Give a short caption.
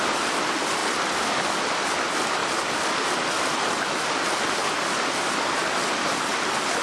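Rushing whitewater in a river rapid.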